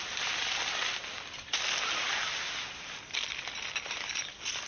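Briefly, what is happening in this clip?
A large camping tarp rustling and crackling as it is handled, shaken out and spread, in swelling waves with a few sharp crinkles. Footsteps crunch on dry leaf litter and stones.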